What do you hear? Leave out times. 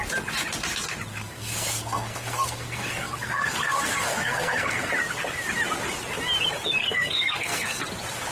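Lesser prairie-chickens calling on their lek: a busy chorus of short cackles and clucks.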